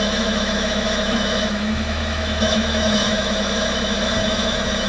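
Ford Duratec HE 2-litre four-cylinder petrol engine idling steadily, with a hissing intake noise because the air intake hose is disconnected from the airbox, which is nothing to worry about. The hiss drops out briefly about two seconds in. The engine runs smoothly on its newly replaced engine mounts.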